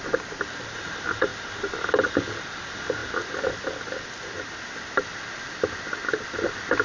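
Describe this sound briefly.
Irregular close knocks, taps and rustles.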